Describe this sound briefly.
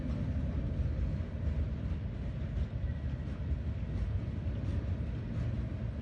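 Freight cars of a slow-moving CSX manifest train rolling past: a steady low rumble of wheels on rail with light clicking, slowly easing in level.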